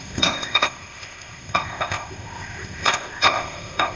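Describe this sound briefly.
Ratchet wrench with a 10 mm socket undoing a bolt at a car's front wheel hub: irregular sharp metallic clicks and clinks, about eight in all, as the ratchet is worked and knocks against the metal.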